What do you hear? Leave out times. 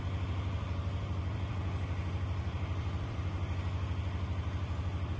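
Trime X-Tower light tower's generator engine running steadily at constant speed.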